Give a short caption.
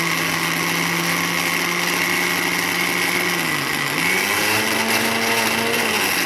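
Electric mixer grinder grinding soaked moong dal with milk into a fine paste: the motor runs with a steady whine.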